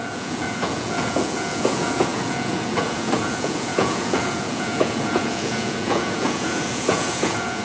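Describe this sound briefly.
Hankyu electric commuter train passing close by at speed, its wheels clattering in a rapid rattle over the rail joints. A level-crossing warning bell rings steadily behind it.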